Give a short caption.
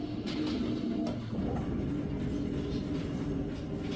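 Metal planing machine cutting a cast-iron lathe bed casting: a steady machine rumble and hum with scattered clicks of breaking chips.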